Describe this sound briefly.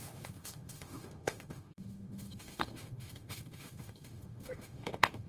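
Scattered soft taps, rustles and small knocks of footsteps in flip-flops and of a small frying pan being handled on a brick stove.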